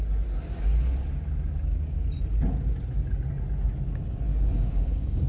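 A car driving slowly, heard from inside the cabin: a steady low engine and road rumble, with a brief click about two and a half seconds in.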